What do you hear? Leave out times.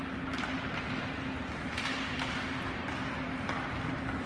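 Ice hockey rink ambience: a steady low hum under a wash of noise, with scattered faint clicks and taps from sticks, puck and skates on the ice.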